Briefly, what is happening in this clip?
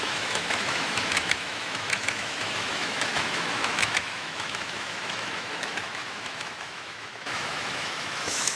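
HO-scale model freight cars rolling past close by: a steady hiss of metal wheels on the track, with frequent clicks at the rail joints.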